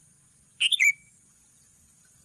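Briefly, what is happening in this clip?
Sooty-headed bulbul (kutilang) calling.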